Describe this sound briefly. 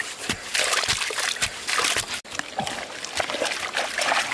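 Hands scooping and churning wet mud and shallow muddy water.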